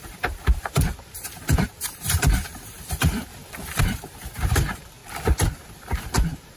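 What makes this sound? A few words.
shovel digging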